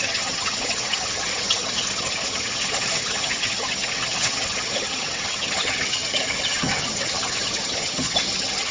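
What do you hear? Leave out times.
Water trickling steadily from a bamboo pipe into a pond, with a steady high whine above it and an occasional faint knock.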